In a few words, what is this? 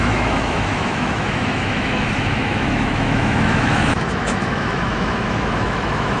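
traffic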